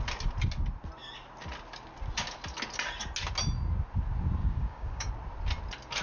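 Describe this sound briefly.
Rabaconda tyre changer's lever arm being worked around a dirt bike wheel to pry the tyre off the rim: repeated metal clanks and clicks with heavy thumps of the tyre and stand.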